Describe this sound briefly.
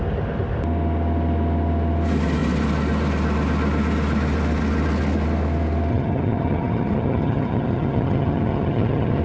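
Kioti DK40se tractor's diesel engine running under load, driving a Woodland Mills WG24 PTO stump grinder that chews into a pine stump. There are two long spells of louder, hissing grinding.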